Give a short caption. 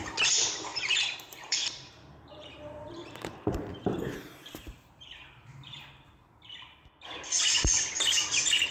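Budgerigars chattering: a run of rapid, high-pitched chirps and squawks with short breaks.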